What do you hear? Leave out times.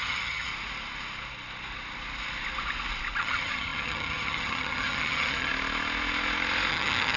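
KTM 450 single-cylinder four-stroke dirt bike engine running under way.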